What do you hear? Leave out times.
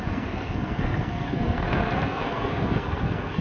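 Aircraft engines of a formation of three aerobatic stunt planes droning overhead, swelling and fading a little as they manoeuvre, with wind rumbling on the microphone.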